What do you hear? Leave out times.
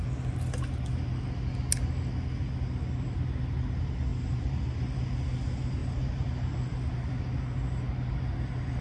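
A steady low mechanical hum over a rumble.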